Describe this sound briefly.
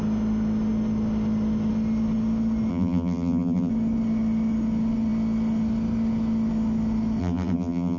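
CFMoto ATV engine under way in high range: revving up and easing off several times.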